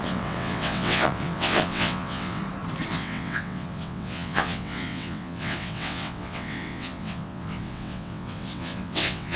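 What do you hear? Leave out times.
Metal fork clicking and scraping in an aluminium foil takeaway tray, with irregular crinkly taps coming in clusters. A low steady hum runs underneath.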